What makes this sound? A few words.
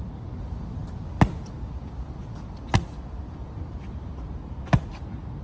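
boxing pads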